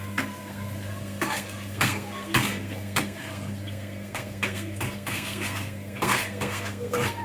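A metal utensil clinking and scraping against a frying pan on a gas stove as food is stirred, in scattered sharp clicks over a steady low hum. Near the end a brief tone glides down and then holds.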